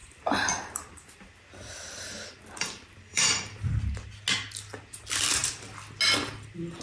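Cutlery clinking against plates and bowls while people eat, with a few sharp clinks about three, four and six seconds in and quieter eating sounds between.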